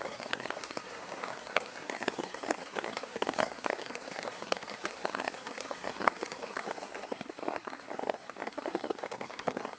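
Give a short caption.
Steady rain pattering, a dense mass of small drops, with the crackle of a small wood campfire heating a kettle mixed in.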